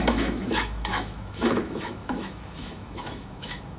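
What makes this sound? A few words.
spatula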